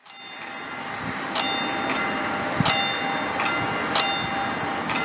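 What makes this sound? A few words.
level crossing bell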